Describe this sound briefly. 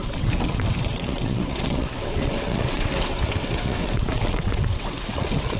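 Wind buffeting the microphone over the mountain bike's tires rolling fast on a dirt trail, with frequent knocks and rattles from the bike on the rough ground.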